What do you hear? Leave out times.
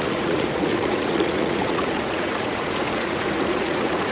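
Steady, faint rushing of a river flowing over a shallow bed.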